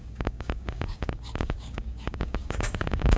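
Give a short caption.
Irregular rustling and scratching of clothing and phone handling close to the microphone as a person walks on carpet.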